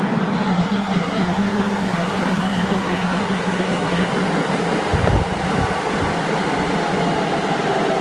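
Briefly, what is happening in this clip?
An electric commuter train pulls into the station and brakes to a stop. A rumble from the approach gives way to the traction motors' whine falling steadily in pitch as it slows.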